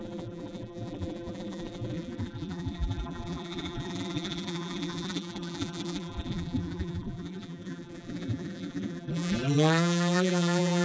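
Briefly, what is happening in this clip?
Two-stroke gas chainsaw idling.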